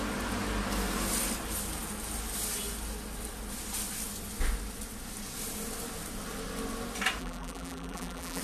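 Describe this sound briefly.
Egg pancakes sizzling on a flat-top steel griddle, with a metal spatula scraping and tapping against the griddle plate in a series of sharp clicks. The sharpest knock comes late on.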